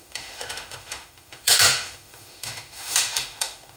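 Irregular clicks and knocks from the Dell Inspiron 3800 laptop being handled, with the loudest knock near the middle.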